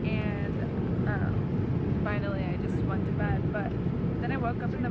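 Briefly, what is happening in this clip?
Steady drone of a jet airliner's cabin in flight, loud and unbroken throughout, with a young woman talking quietly over it.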